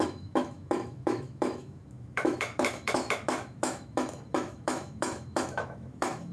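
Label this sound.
hammer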